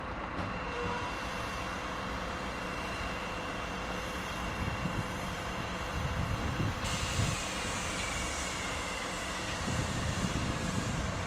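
SNCF Z 7300 (Z2) electric multiple unit running slowly with a steady electrical whine. About seven seconds in, a hiss starts abruptly and a thin whine slowly falls in pitch.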